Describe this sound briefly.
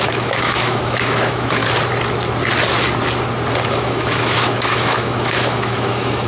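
Hands mixing soaked coconut coir and shredded paper in a plastic tub into worm bedding: a continuous run of irregular crinkling and rustling.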